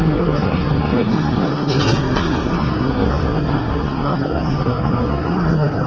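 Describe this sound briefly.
Trolza-5275.05 Optima trolleybus heard from inside the passenger cabin while riding: a steady low hum of the running gear and road noise, with a few brief clicks or knocks.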